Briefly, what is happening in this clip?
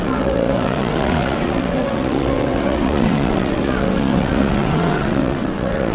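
City street traffic: cars and other vehicles running past, their engine notes rising and falling as they pull away and slow down.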